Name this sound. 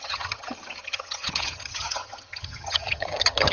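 plastic bag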